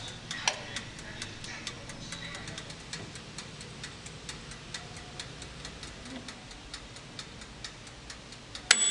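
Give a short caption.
Steady clockwork ticking.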